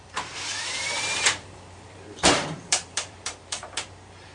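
Cordless drill running for about a second, its whine rising in pitch as it spins up, then stopping with a click. Then comes a loud knock followed by a quick string of about six sharp clicks.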